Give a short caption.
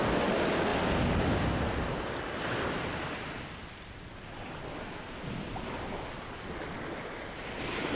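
Volcanic eruption of Anak Krakatau heard with wind on the microphone: a loud, deep rushing noise that swells and fades in surges, with a few sharp cracks.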